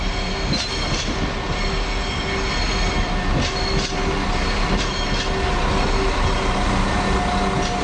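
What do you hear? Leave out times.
Chiltern Railways Class 172 diesel multiple unit running slowly past on curving track into the terminus. Its wheels squeal with high-pitched tones that come and go over the steady drone of its diesel engines, growing louder as the train draws level.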